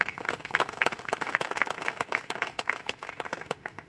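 A small seated audience clapping in welcome, a dense patter of separate hand claps that starts just after the invitation and dies away shortly before the end.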